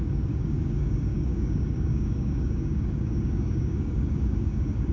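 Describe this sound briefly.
Steady low cabin rumble of a Boeing 737-800, engine and airflow noise heard from a window seat inside the cabin, with a faint high whine above it.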